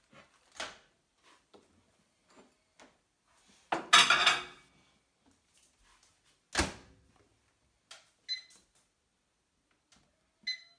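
Microwave oven in use: handling clatter as a bowl of marshmallows goes in, the door shut with a sharp thunk a little past halfway, then two short keypad beeps about two seconds apart as the cooking time is entered.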